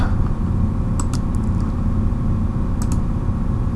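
A few faint computer mouse clicks: a close pair about a second in and another pair about three seconds in, over a low steady room hum.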